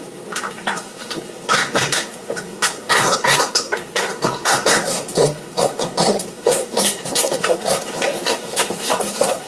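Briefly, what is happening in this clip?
Boston terrier in an idiopathic epileptic seizure, making irregular breathing and throat noises with many short clicks.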